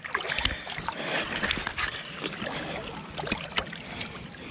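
River water splashing and gurgling around a landing net held in the current with a rainbow trout in it, with many short, sharp splashes and drips.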